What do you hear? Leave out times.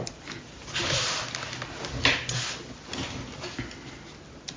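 Ballpoint pen writing on paper.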